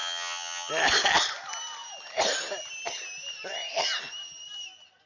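Large rally crowd cheering, with long, high, steady whistling tones running over the noise and a few short, loud bursts close to the microphone at about one, two and three and a half seconds in, before it dies away near the end.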